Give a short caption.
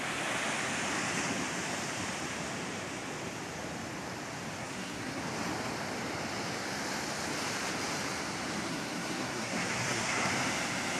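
Sea surf washing and breaking against a rocky shore, with wind on the microphone.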